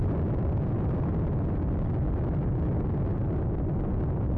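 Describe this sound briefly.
Space Shuttle Atlantis's two solid rocket boosters and three main engines firing during ascent: a steady, deep, dense noise that holds an even level throughout.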